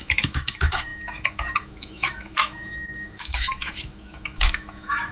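Computer keyboard keystrokes and mouse clicks, coming irregularly in short clusters, then stopping about four and a half seconds in.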